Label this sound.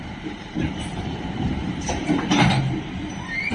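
train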